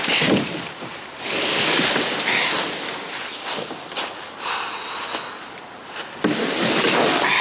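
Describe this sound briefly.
A canoe hull being dragged over dry fallen leaves and ground, rustling and scraping in uneven surges as it is hauled.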